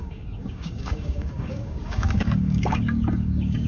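Meat broth scooped with a bowl from a clay pot and poured into a blender jar of roasted tomatoes: liquid splashing and trickling, with a few knocks of handling. A steady low hum sets in about two seconds in.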